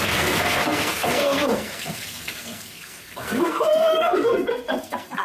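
A pot of ice water dumped over a person's head, splashing down onto a tiled shower floor for about two seconds. Voices and laughter follow about three and a half seconds in.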